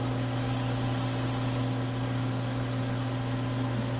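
Steady low electrical hum with one higher overtone over a faint even hiss, unchanging throughout.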